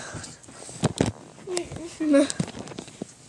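Handling noise from a handheld camera being moved about: soft rustling, then two sharp knocks close together about a second in. A child's voice makes a few short, quiet sounds a little later.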